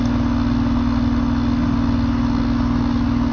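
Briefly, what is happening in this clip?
Rheem heat pump outdoor unit running steadily: the compressor and condenser fan give a constant low hum over fan noise. The superheat is near zero, so liquid refrigerant is flooding back to the compressor, from a system the technician thinks is overcharged.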